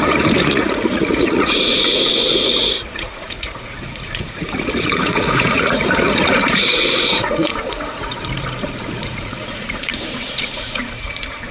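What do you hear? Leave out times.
Scuba diver breathing through a regulator underwater.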